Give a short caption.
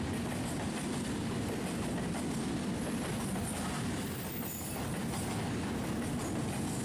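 Container freight train's loaded flatcars rolling past close by: a steady loud rumble and clatter of steel wheels on the rails, with a faint high wheel squeal a few times.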